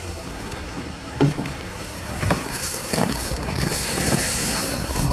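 Spinning fishing reel being cranked, a steady mechanical whirring of the reel that grows louder from about three seconds in.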